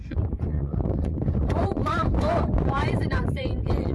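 Wind buffeting the microphone in the open back seat of a convertible with the top down, a loud steady rumble. A girl's high-pitched voice rises over it in the middle.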